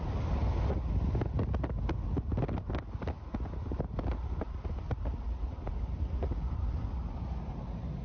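Road and wind noise inside a moving vehicle at highway speed: a loud, steady low rumble, with a scatter of sharp clicks through the first half.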